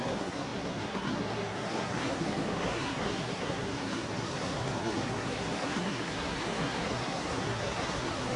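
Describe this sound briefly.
Outboard motors on center-console boats running at speed through choppy water, their hum under a steady wash of wind and surf.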